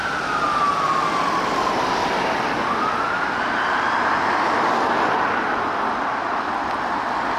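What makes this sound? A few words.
fire engine siren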